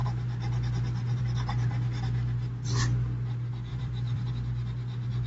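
Staedtler Mars Lumograph graphite pencil shading on drawing paper: faint, quick scratchy strokes, one louder stroke about halfway through. A steady low hum runs underneath.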